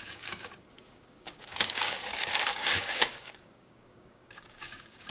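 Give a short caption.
Parchment paper rustling and crinkling in a wire frying basket as tongs lift French fries out and set them on a plate. It comes in short scattered bursts.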